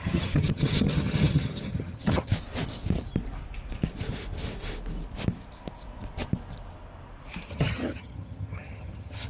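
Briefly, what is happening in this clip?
Irregular clicks, light knocks and clinks.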